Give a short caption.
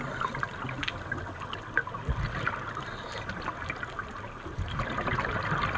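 A scuba diver's regulator breathing, recorded underwater.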